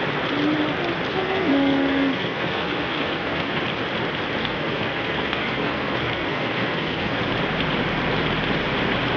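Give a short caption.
Heavy rain falling steadily, spattering on the pavement and the wet street.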